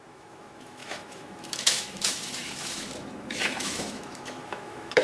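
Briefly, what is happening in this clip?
Metal spoon scraping and knocking against a plastic bowl while buttery biscuit crumbs are spooned out into a springform pan, in irregular clicks and short scrapes.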